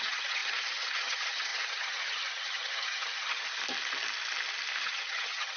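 Beef, zucchini, bell pepper and onion sizzling in a hot frying pan as they are stirred with a wooden spoon. A steady frying hiss, with a couple of light knocks.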